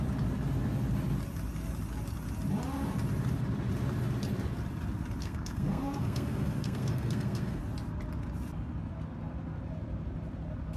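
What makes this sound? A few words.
vehicle engine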